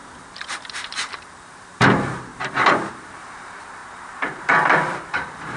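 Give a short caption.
Metal clanks and rattling from a vertical smoker as its door and inner grates are handled with pliers: three sharp knocks.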